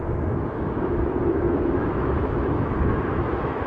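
Airbus A380-841's four Rolls-Royce Trent 970 turbofans running as the airliner rolls slowly along the ground: a steady, low jet-engine rumble with a faint hum.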